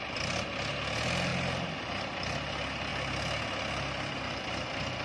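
Diesel engines of two tractors, a Mahindra 575 DI and a Massey Ferguson 7250 DI, running during a recovery from deep mud. The engine note shifts up and down in the first couple of seconds, then runs steadily.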